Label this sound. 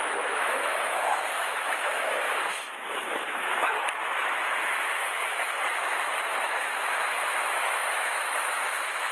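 ocean waves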